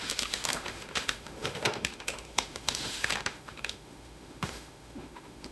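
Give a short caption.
Crinkling of a cookie's packaging along with a crisp raspberry shortbread cookie being bitten and chewed.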